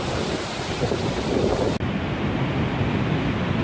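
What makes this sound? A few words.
waterfall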